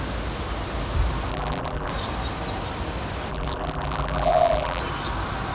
Maybe some sheep and bees
Tascam DR40, built-in mics